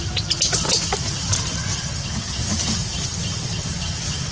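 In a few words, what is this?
forest ambience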